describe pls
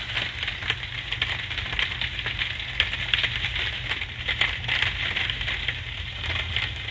Sound effects > Natural elements and explosions
Rain on a Plastic Roof
The sounds of rain falling on a plastic roof. Recorded 27th August in Somerset, England. Recorded with a Google Pixel 9a phone. I want to share them with you here.